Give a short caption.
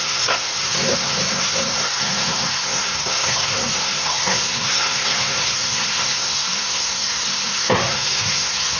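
Kitchen tap running steadily into the sink. A few sharp clicks or knocks come through it.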